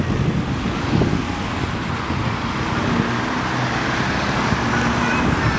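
Aerobatic monoplane's piston engine and propeller droning steadily overhead, mixed with a broad rush of noise; the sound drops away suddenly for a moment near the end.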